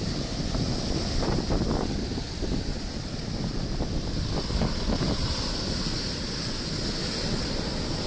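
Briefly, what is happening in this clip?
Ocean surf breaking and washing up a sandy beach, swelling and easing with each wave, with wind buffeting the microphone.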